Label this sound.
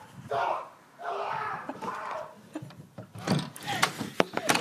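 human voice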